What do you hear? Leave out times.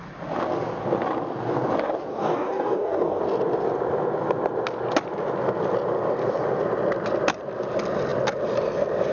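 Skateboard wheels rolling on a concrete car-park deck.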